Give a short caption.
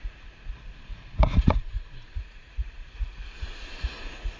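Surf washing and churning against a rocky shore, with a handful of sharp knocks from the spinning rod and reel being handled during casting and retrieving.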